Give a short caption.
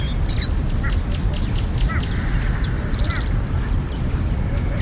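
Birds chirping.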